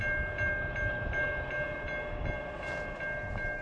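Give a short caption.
Grade-crossing warning bell ringing steadily while a freight train's rumble grows as it approaches.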